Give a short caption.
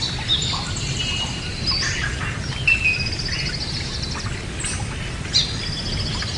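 Birds chirping and singing, with many short high calls and quick trills from several birds, over a steady low background rumble.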